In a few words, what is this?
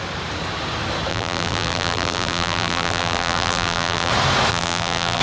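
vehicle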